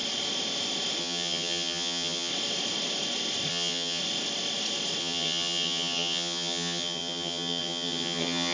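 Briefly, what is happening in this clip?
Steady, high-pitched chorus of insects trilling and buzzing, with a shrill fine-pulsing band on top and a lower steady whine beneath, over light background hiss.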